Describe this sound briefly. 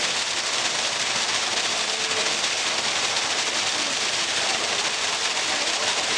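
A thin stream of water falling from a height and splashing into a pool: a steady splashing hiss.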